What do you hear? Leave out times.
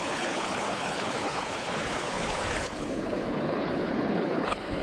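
Fast, shallow river rapids rushing over rocks: a steady, loud rush of water.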